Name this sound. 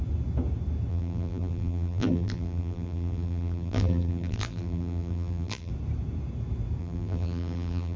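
stud welder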